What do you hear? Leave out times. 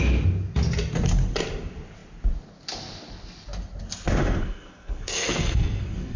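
A heavy steel door being handled: its lever handle pressed, the door pushed open and swung, giving a string of irregular thumps and clunks.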